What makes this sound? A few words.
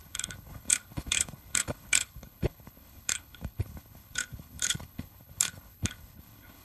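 camp stove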